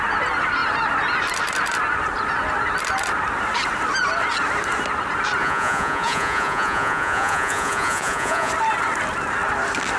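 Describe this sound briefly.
A large flock of greater white-fronted geese calling in flight: a dense, unbroken chorus of many overlapping goose calls. Several short bursts of rapid clicking cut in over it.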